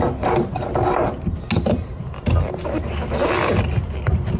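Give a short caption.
Steel tire levers knocking, clinking and scraping against an electric scooter wheel's rim and rubber tire as they are worked in under the bead to take the tire off. There is an irregular run of sharp knocks, about a dozen, with scraping in between.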